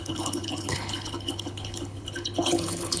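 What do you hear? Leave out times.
A thin stream of water from a tap pouring steadily into the neck of a plastic water bottle, a continuous trickle and splash.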